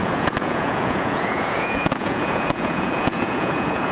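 Fireworks display: a continuous crackling rumble of bursting shells, punctuated by about six sharp bangs. A thin high whistle comes in about halfway through and holds.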